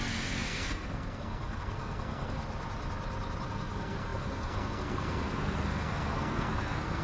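Mitsubishi Fuso Fighter's 6M60 inline-six turbo diesel idling with a steady low rumble. A hiss of air stops abruptly about a second in.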